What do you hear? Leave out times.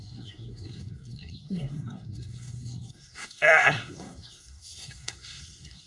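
A goat bleating.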